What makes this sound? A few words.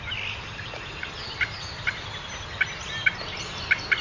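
turkey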